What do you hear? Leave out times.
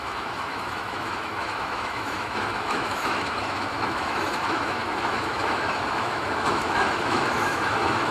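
ChME3 diesel shunting locomotive pulling boxcars, its six-cylinder diesel engine and wheels on the rails running steadily, growing louder as it approaches.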